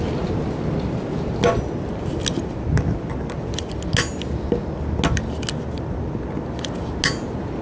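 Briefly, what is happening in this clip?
Steel pliers working a nail out of a car tyre's tread: irregular sharp metallic clicks and clinks as the jaws grip and knock against the nail head, about twenty over the stretch.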